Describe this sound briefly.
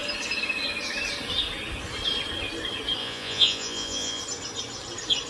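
Birdsong from a nature video played through a Vision 43-inch Android TV's built-in speakers: many short chirps, trills and whistles, with a few sharp louder chirps.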